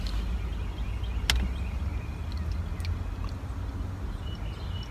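Near-quiet car interior with a steady low rumble underneath, broken by one sharp click about one and a half seconds in and a fainter tick near three seconds.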